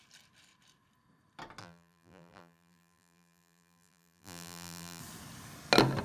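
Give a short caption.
Popcorn kernels pouring into a pot of melted butter and oil.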